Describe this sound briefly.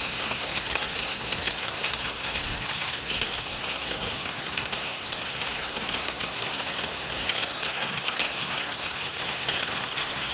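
Heavy rain mixed with hail falling on a street and trees.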